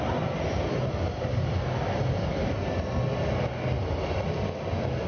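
Steady rumbling background din of a crowded trade-fair hall, with no single sound standing out.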